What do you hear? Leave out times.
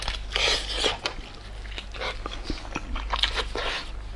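Close-miked biting and wet chewing of a soft vegetable sausage, a translucent casing stuffed with glass noodles and vegetables: a run of sharp mouth clicks and short noisy bites.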